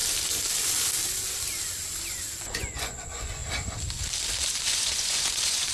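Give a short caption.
Pork belly sizzling on the wire grate of a charcoal grill, with a few sharp clicks of metal tongs against the grate.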